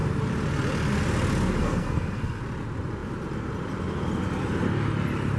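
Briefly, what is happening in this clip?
DF4B diesel-electric locomotive approaching slowly, its diesel engine running with a low note that rises and falls with the throttle.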